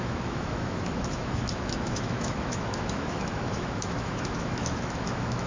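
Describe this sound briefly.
Outdoor ambience.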